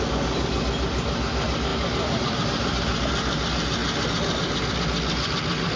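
Georgia Southwestern diesel locomotive running as it rolls past, a steady engine hum with wheel and rail noise, and a brief thin squeal from the wheels near the end.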